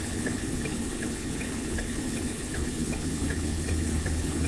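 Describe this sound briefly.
Car driving on a highway: a steady low road and engine rumble that swells and fades.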